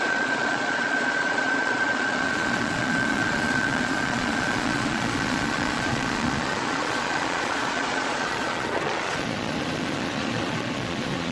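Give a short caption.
Touchless car wash drying blowers running at full power: a loud, steady rush of air with a high whine over it.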